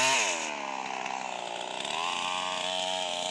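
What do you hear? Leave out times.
Large two-stroke chainsaw with a 22-inch bar cutting into a mahogany trunk. The engine revs high under throttle and repeatedly drops back and picks up again.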